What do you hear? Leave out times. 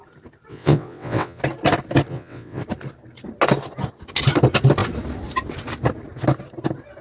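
Pliers and a claw hammer working old metal hardware off a wooden drawer: a run of irregular metallic clicks, clinks and scrapes, with knocks on the wood.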